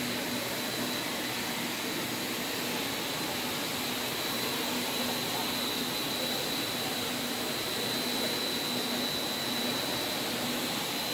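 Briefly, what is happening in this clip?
PET monofilament extrusion line running.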